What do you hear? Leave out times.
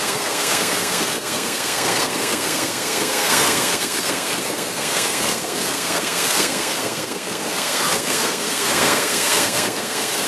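Motorboat running fast over open water: rushing spray and water along the hull mixed with heavy wind buffeting the microphone, and a faint steady engine hum underneath.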